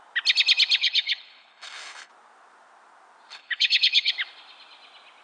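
American robin giving its whinny call twice. The first is a quick run of about ten sharp, high notes, and the second, shorter run comes about three seconds later.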